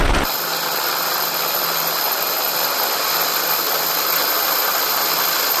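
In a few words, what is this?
machinery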